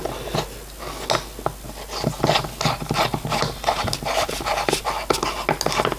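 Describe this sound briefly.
Small metal parts of a model locomotive's valve gear rocking shaft and bracket pin being handled and fitted together.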